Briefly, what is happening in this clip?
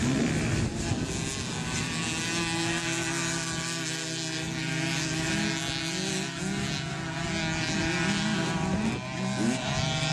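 Several youth 90cc quad engines and a small dirt bike engine running hard together while racing, a steady buzzing drone with the pitch swooping up and down as the riders work the throttle.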